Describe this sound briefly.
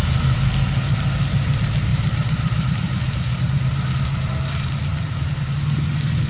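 Chiltern Railways Class 68 diesel-electric locomotive 68013 approaching and passing through the station at speed.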